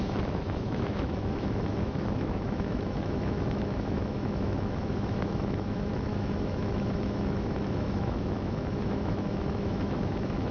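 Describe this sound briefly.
Quadcopter drone's motors and propellers buzzing steadily in flight, picked up by a microphone on the drone itself, mixed with wind rushing over the microphone.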